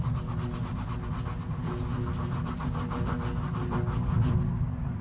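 Hand scraper rasping in quick repeated strokes over the buffed rubber of a truck tire's inner liner, cleaning off buffing solution and buffing dust before the patch glue goes on. The strokes stop about four and a half seconds in, over a steady low hum.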